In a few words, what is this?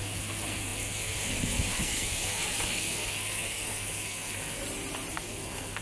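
water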